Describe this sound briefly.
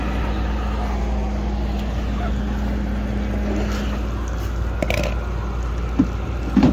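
Water running steadily from a campsite spigot, with a few small knocks.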